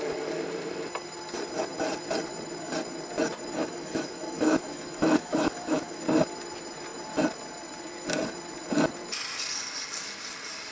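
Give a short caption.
Metalworking lathe running while a tool forms a small round on a high-tensile steel valve blank.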